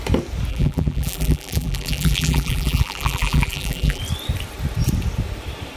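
Water poured from a plastic bottle, gushing and splashing into a stainless-steel bowl of water that holds bagged frozen meat.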